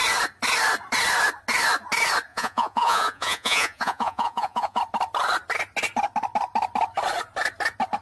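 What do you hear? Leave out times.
White-breasted waterhen's territorial call, used as a lure that draws rival wild birds in.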